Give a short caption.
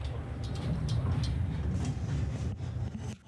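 Manual pallet jack rolling over a trailer's wooden floor: a steady low rumble from the wheels with scattered clatters and knocks.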